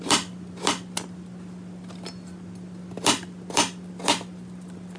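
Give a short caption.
Chef's knife chopping vegetables on a wooden-fibre cutting board.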